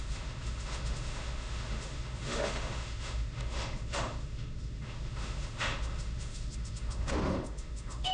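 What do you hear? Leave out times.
A Pomeranian panting steadily over a steady low hum.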